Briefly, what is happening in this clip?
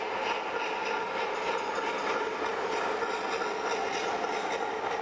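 O gauge model trains running on three-rail metal track: a steady whirring rattle of wheels and motor gears with faint clicking.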